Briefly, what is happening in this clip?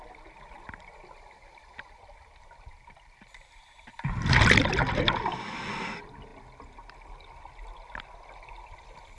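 A scuba diver breathing underwater through a regulator, heard through the camera housing.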